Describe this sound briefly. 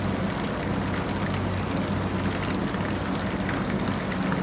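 Hot cooking oil frying on the stove, giving a faint steady sizzle with a few small crackles.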